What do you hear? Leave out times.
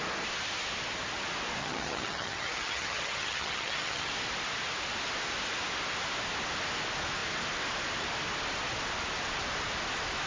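Fireworks and firecrackers going off in a run of separate sharp bangs and crackles.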